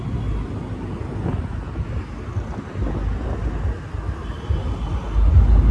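Road traffic noise heard from a moving scooter in city traffic: a steady rush of passing vehicles and tyres, with a low rumble that grows louder near the end.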